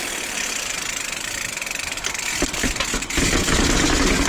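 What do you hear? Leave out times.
Mountain bike rolling downhill over rough paving and stone steps.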